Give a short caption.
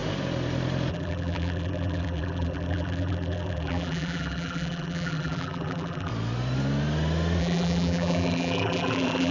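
2021 Honda CBR650R's inline-four engine on the move.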